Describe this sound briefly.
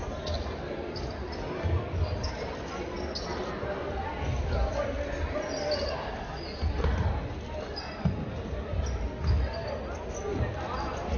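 Basketball dribbling with repeated thumps on a hardwood gym floor, sneakers squeaking, and spectators chattering in the echoing gymnasium.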